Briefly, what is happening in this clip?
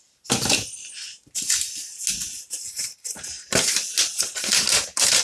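A taped cardboard parcel being opened by hand: packing tape and cardboard tearing, with the box and its packaging rustling and knocking in irregular bursts.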